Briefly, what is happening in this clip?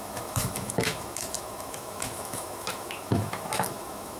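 Plastic K'nex rods being pushed and snapped into a connector hub.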